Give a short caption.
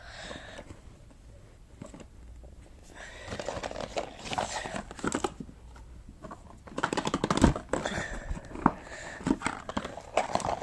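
Speedcube packaging being opened by hand.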